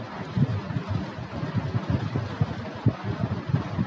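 Low, irregular background rumble over a faint steady hiss.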